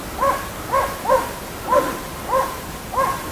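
Hunting hounds baying on the trail of wild boar: a steady string of barks, about two a second, each rising and falling in pitch.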